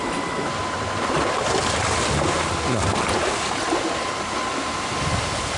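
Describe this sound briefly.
River water rushing steadily through the mesh cage of a fish trap.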